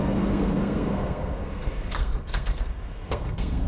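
Steady noise and hum of a cargo ship's engine-room supply fans, fading about a second in as a door is pushed through. A quick series of sharp clicks and knocks from the door's lever handle and latch follows.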